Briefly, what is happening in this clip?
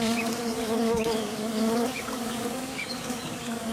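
Flying insects buzzing, a wavering drone that swells and fades repeatedly.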